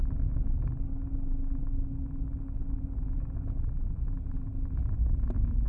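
Car driving over a rutted, snow-covered road, heard from inside the cabin: a steady low rumble of road and engine noise with a faint steady hum, and a few light knocks from the bumps.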